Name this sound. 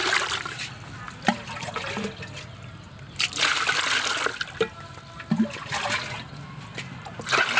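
water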